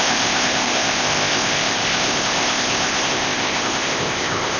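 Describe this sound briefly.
Floodwater rushing down a swollen creek.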